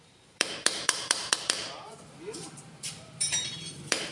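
Quick metal-on-metal knocks, about four a second, as the rocker-arm holder from a Honda CB Shine cylinder head is tapped to drive out its rocker shaft pin and free the worn rocker arm. A run of about six knocks comes about half a second in, then a lull, then another quick run near the end.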